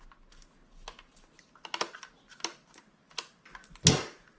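Small scattered clicks and ticks of a Phillips screwdriver working the screws out of a Dyson V8 vacuum's plastic battery pack, with one louder knock about four seconds in.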